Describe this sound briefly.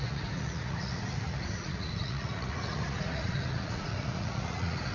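Street traffic noise.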